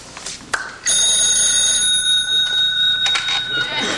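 A telephone rings once, a steady ring lasting about two seconds that starts about a second in, after a few light clicks from the switchboard plugs and keys.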